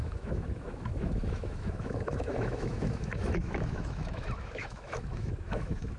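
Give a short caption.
Wind buffeting the microphone aboard a Sunfish sailboat under sail, with water rushing and splashing against the hull in many short, sharp slaps.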